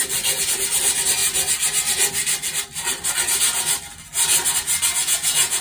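Medium-grit sandpaper rubbed back and forth inside a carbon-fibre fork steering tube in quick rasping strokes, several a second, with two brief pauses. This roughs up the tube's inner wall so the epoxy will grip the reinforcing insert.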